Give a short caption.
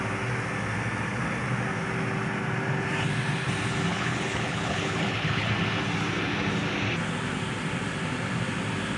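A 1000 LPH fully automatic reverse-osmosis water plant running: a steady machine hum with constant low tones under a hiss of running water and pump noise.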